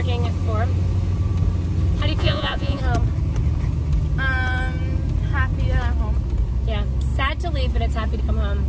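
Steady low wind and road rumble of a convertible driving with its top down, with voices talking over it and one drawn-out vocal sound about halfway through.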